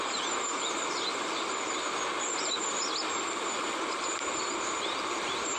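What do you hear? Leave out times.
Outdoor ambience: insects chirping in short, rapidly repeated high pulses over a steady background rush, with scattered brief high chirps.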